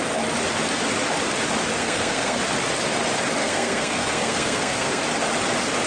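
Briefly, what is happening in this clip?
Steady rainfall: an even, unbroken hiss of falling rain.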